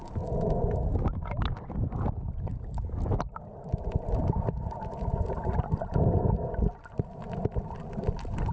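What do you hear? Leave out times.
Underwater sound picked up by an action camera in its waterproof housing: a low muffled rumble of moving water with a wavering hum and scattered sharp clicks.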